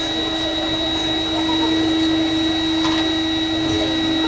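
A steady whine of fixed pitch, a lower hum with higher tones above it, over faint background noise from an outdoor crowd.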